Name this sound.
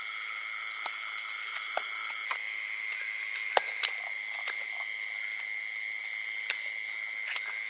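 insects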